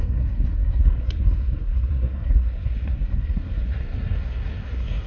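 Cabin rumble of a Skoda Citigo rolling slowly over a stony dirt lot: a steady low rumble of tyres and engine, with a few light ticks.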